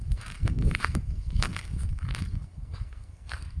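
Footsteps crunching on gravel and grass at an irregular walking pace, over a low rumble.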